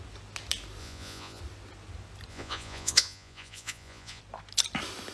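Mouth noises close to a phone microphone: irregular lip smacks and tongue clicks, with a few sharper clicks, the loudest about halfway through and another later on.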